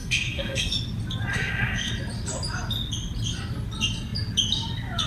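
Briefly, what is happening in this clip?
Basketball shoes squeaking on a hardwood court during play: many short, high chirps in quick irregular succession, over a steady low arena murmur.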